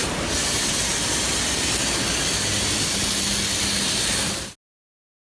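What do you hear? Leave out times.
Electric RC drift car sliding on concrete.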